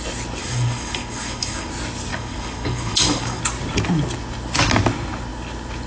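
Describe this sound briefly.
A person chewing a mouthful of a wrap with the mouth closed, with a few short sharp clicks and smacks spread through the otherwise quiet chewing.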